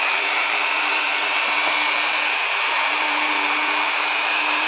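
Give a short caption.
Dremel rotary tool with a 409 cut-off wheel whining at steady high speed.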